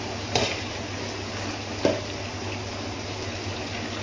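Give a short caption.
Shredded crab sticks and curry leaves deep-frying in a wok of hot oil: a steady bubbling sizzle.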